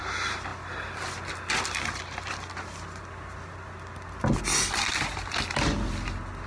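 A spiral-bound textbook rustling as it is handled, then a cluster of knocks and thumps as it is put down, the loudest a single thump a little after five and a half seconds in.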